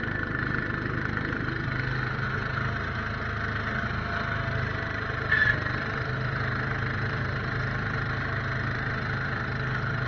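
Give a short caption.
Case 442 garden tractor's engine and snowblower running steadily under load, heard from inside the cab.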